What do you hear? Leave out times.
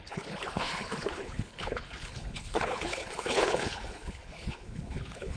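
Wind rumbling on the microphone and choppy water slapping against a kayak hull, with scattered small knocks and clicks.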